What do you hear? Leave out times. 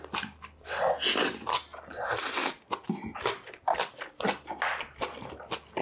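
Close-miked eating of braised kimchi with pork back ribs: wet chewing and lip smacking with many small clicks.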